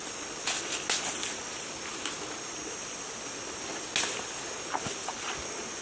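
Young pine shoots snapping as they are broken off by hand: two loud, sharp snaps, about a second in and about four seconds in, with a few lighter cracks between.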